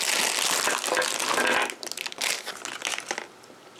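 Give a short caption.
Soft chewing and small mouth clicks from eating a caramel-filled chocolate.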